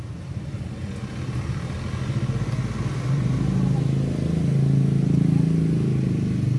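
Traffic: a motor vehicle engine running close by, getting louder from about two and a half seconds in and staying loud.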